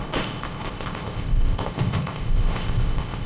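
Typing on a computer keyboard: a run of irregularly spaced keystrokes.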